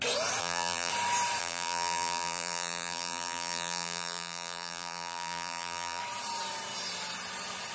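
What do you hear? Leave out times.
Plunge track saw starting up and ripping a long cut through half-inch plywood.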